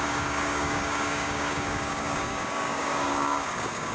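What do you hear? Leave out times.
Motorcycle engine running under way.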